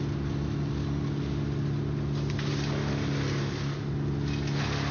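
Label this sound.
chainsaw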